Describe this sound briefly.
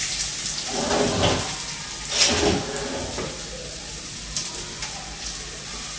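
Chopped onion sizzling in hot oil in a clay cooking pot. The sizzle starts suddenly as the onion goes in and stays steady, with a few short knocks and scrapes as the bowl is emptied.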